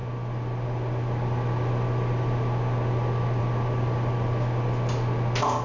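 Steady low hum of a ventilation fan, with a brief click near the end.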